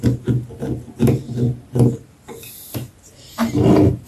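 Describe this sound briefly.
A screwdriver working the screws out of an old metal faucet's cross handles: a run of small clicks and taps.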